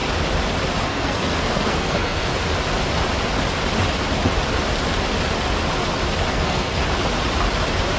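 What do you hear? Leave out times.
Steady rush of flowing river water, an even hiss and roar without breaks.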